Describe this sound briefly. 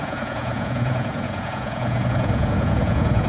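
Vintage open racing car standing still and running steadily, a low throb under a continuous hiss of escaping steam.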